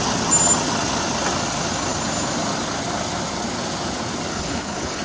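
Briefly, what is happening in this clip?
Heavy vehicle engines running steadily as a tow truck and city buses move slowly through traffic.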